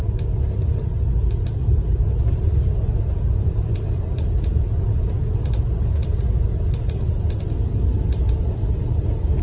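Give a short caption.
Steady low rumble of engine and tyre noise heard from inside a large vehicle cruising along a highway, with faint scattered ticks over it.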